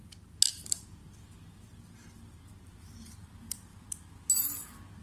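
Small metal parts of a Look Keo Blade Carbon pedal and its spindle being handled: a few sharp metallic clicks, then a brief ringing metallic clatter near the end.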